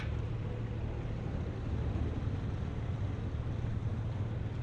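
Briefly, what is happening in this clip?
Passenger boat under way on a lake.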